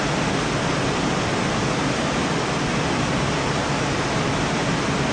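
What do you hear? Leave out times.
A steady, even rushing noise with a low hum, unchanged throughout.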